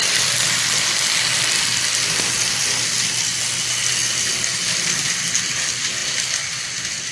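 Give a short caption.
Model freight train rolling past close by: a steady hissing, crackling rattle of small wheels on the track.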